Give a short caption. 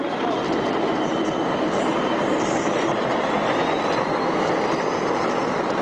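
Diesel locomotive's horn sounding long, steady blasts.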